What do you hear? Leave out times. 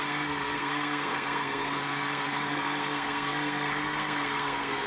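Countertop jug blender's motor running steadily, blending apple pieces with milk and aloe vera drink into a shake.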